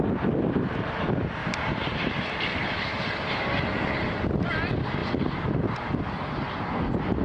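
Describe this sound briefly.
Steady rumble of road traffic, including a passing semi-truck, with wind buffeting the microphone.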